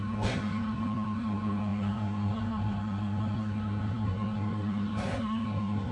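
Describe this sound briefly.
A steady hum of background machinery, made of several unchanging tones.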